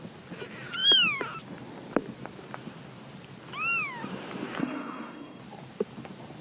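Very young Savannah kitten mewing twice, two high-pitched calls that each rise and fall, about half a second in and again about three and a half seconds in. A single sharp click comes between them.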